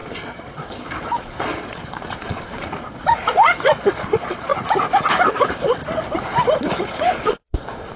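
Two-month-old German shepherd puppies whining and yelping, a rapid run of short, rising-and-falling cries from several pups at once, starting about three seconds in and breaking off suddenly near the end.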